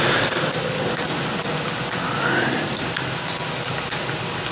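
A few faint, irregularly spaced clicks of a computer mouse over quiet room tone.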